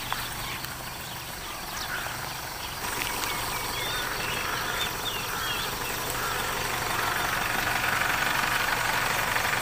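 A flock of birds calling overhead: many short chirps and squawks overlapping, growing denser and louder through the second half, over a steady low hum.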